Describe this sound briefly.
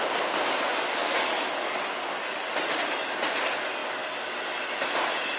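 Freight train of autorack cars rolling past: a steady noise of steel wheels on rail, broken by frequent clicks and knocks as the wheels cross rail joints.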